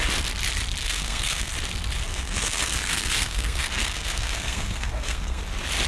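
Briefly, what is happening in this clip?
Rustling and crinkling close to the microphone.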